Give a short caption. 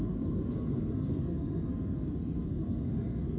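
Boeing 737 jet engines at takeoff power, heard from inside the cabin over the wing, with a dense steady rumble of engine and runway roll.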